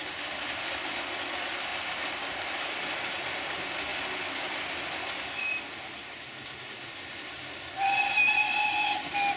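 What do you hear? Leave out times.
DCC sound-fitted model steam locomotive running with its train on the layout. Its sound unit gives a short whistle pip.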